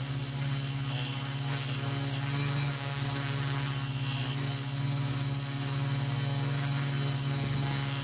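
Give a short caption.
Small quadcopter drone flying, its motors and propellers giving a steady hum with a constant high whine over it.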